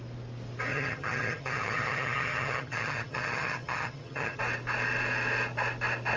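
A toy's small electric motor whirring in stop-start bursts, heard underwater, over a steady low hum. It starts about half a second in and cuts in and out more and more rapidly toward the end.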